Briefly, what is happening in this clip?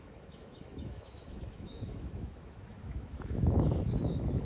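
Wind buffeting the microphone.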